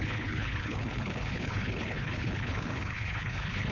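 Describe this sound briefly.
Tractor engine running steadily while the tractor drives, heard loud and close from the driver's seat.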